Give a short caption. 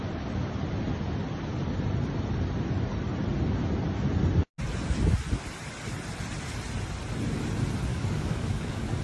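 Flash-flood water rushing down a wadi, with wind rumbling on the phone's microphone: a steady, noisy rush.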